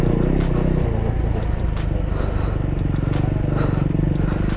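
Motorcycle engine running steadily while riding a rough dirt trail, with a handful of short clicks and rattles scattered through it.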